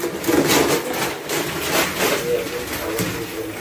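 A wooden spoon stirring chunks of apple gourd in a metal pot of frying chicken and spices, giving repeated knocks and scrapes against the pot over a low sizzle of the frying.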